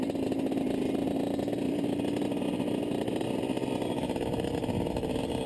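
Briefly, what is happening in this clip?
Dirt bike engine running as it is ridden.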